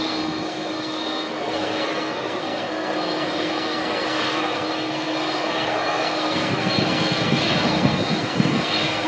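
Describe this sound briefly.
McDonnell Douglas MD-11 trijet taxiing on its jet engines: a steady whine over a rush of jet noise, slowly growing louder as the aircraft passes close by.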